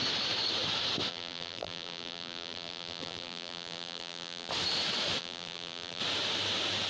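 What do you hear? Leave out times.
Steady rushing of a shallow, rocky river flowing below the bridge.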